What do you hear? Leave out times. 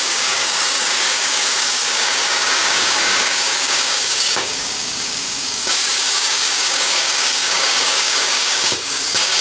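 Small domestic air plasma cutter with a PT31 torch cutting a circle through steel sheet.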